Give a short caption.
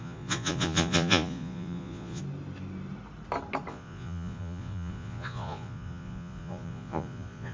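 Kitchen utensils knocking and clinking against a steel wok and a jar as curry paste is spooned in and the sauce is stirred with a wooden spoon.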